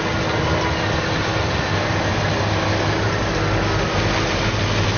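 Claas Jaguar self-propelled forage harvester on tracks running under load while chopping maize, together with the diesel engine of a tractor pulling a silage trailer alongside. A steady, dense machinery noise with a low hum underneath.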